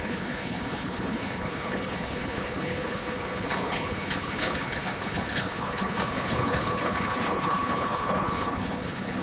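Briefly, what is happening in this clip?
Horizontal hydraulic baler's power unit running with a steady hum.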